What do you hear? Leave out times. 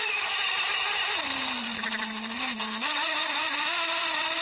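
Traxxas Jato RC truck's nitro engine running at high revs, heard close up from a camera mounted on the truck.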